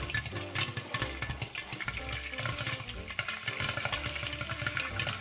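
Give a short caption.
Popcorn kernels popping fast in hot oil inside a lidded stainless steel pot, with a sizzle beneath. The pot scrapes and rattles on the burner as it is shaken back and forth to keep the kernels from burning.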